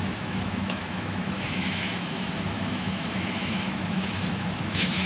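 Cooking oil poured in a thin stream into a heated metal pan, a soft steady pour, with a short sharp clatter near the end.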